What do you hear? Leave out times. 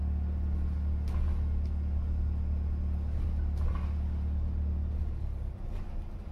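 Interior of an Alexander Dennis Enviro400H series-hybrid double-decker bus on the move: a deep drivetrain drone that swells in several long stretches and eases back in between, with scattered small clicks and rattles from the cabin.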